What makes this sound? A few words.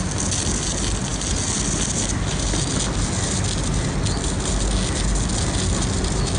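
electric arc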